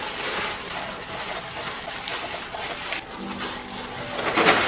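Clear plastic bag wrapping rustling and crinkling as a heavy silicone mermaid tail is pulled out of it, with a louder crinkle near the end. A short, low, steady tone sounds about three and a half seconds in.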